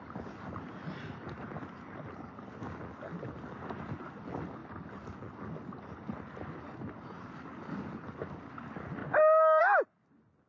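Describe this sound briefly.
Kayak being paddled: steady, uneven splashing of water with wind on the microphone.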